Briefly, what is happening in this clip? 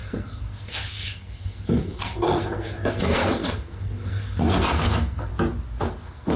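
Thin hardwood backer strips and hands rubbing and scraping on a particle-board drawer bottom as the strips are pressed into fresh glue, in about five short strokes over a low steady hum.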